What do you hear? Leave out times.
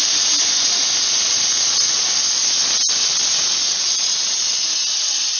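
Homemade electric band sawmill cutting through a pear log.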